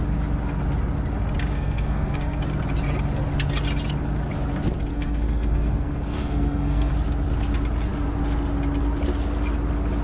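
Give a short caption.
Steady drone of a fishing boat's engine and hydraulic longline hauler while the longline is hauled in: a low rumble with a steady hum, and scattered light clicks and knocks from the gear coming aboard.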